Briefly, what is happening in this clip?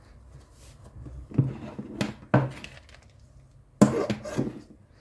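Hitachi G12SR3 angle grinder, not running, being set down on and handled against a wooden workbench: a series of knocks and short clatters.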